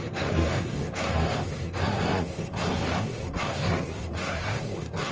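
Automatic car wash spray jets beating water and foam against the car, heard from inside the cabin. The noise is dense and pulses in a steady rhythm, dipping a little faster than once a second.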